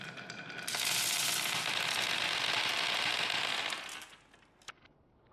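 Hundreds of small plastic smiley-face beads tipping out of a toy dump truck's bed and clattering as they scatter across a hard tabletop. The dense clatter starts suddenly about a second in, lasts about three seconds and dies away, with one more click soon after.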